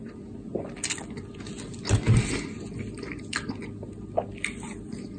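Close-up chewing and crunching of a crispy taquito, with scattered short mouth clicks and a low double thump about two seconds in.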